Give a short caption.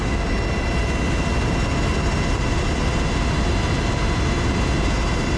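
Loud, steady cabin noise of a UH-60 Black Hawk helicopter in flight: the rotor and twin turboshaft engines drone.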